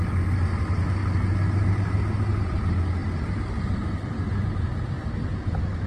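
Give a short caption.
Ford F-150 pickup's engine idling.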